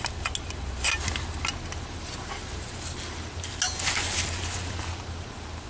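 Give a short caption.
Scattered metal clicks and scrapes of locking pliers gripping and bending the small metal mounting tab of a crankshaft position sensor.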